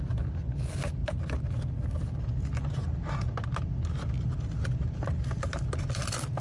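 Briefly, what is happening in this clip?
A cardboard box and a clear plastic blister tray being opened and handled by hand.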